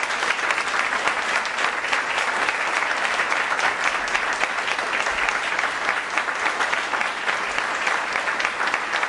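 Audience applauding: dense, steady clapping that breaks out suddenly and keeps on without letting up.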